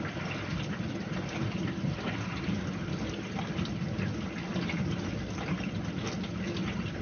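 Dishwasher running its wash cycle: water spraying and sloshing inside the tub in a steady low churn, with a light irregular patter of droplets over it.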